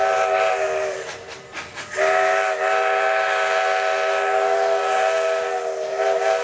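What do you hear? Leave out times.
Steam whistle of Southern Railway 2-8-0 #154, blown long, long, short, long: the standard grade-crossing signal as the locomotive approaches.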